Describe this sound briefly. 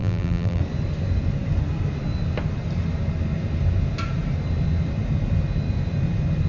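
Steady low rumble of a commercial kitchen's wok range. A couple of light metal clinks.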